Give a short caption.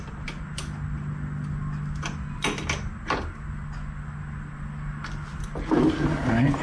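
Metal wrench and ratchet clicking and clinking against a lathe's quick-change tool post as its nut and tool holder are snugged down, a handful of separate sharp clicks over a steady low hum.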